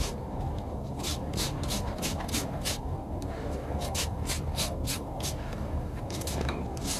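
A lemon rubbed back and forth on a fine rasp grater (microplane), zesting: short rasping strokes, two or three a second, with a brief pause near the middle.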